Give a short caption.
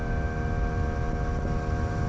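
Mikatsu 9.9 hp outboard motor running under way, a steady hum whose pitch creeps slowly upward.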